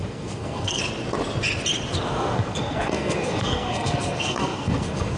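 Doubles tennis rally on an indoor hard court: a few sharp racquet-on-ball strikes and short, high sneaker squeaks on the court surface, in a large echoing hall.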